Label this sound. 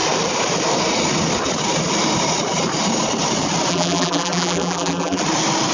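freight train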